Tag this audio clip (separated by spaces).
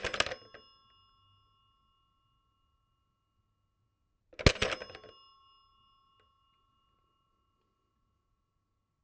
Tonal Ringing Plastic Finish Rattling Bell Hit Handset Boom Old Clink Crash SABA-W48 Impact Telephone METAL